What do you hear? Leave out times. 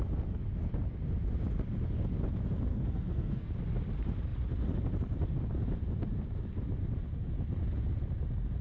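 Wind buffeting the microphone of an action camera on a moving mountain bike, with a steady low rumble of tyres on asphalt.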